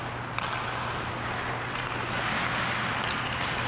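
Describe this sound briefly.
Ice-hockey skates carving and scraping on rink ice, a steady rushing hiss over a constant low hum, with a couple of sharp clicks from sticks or puck.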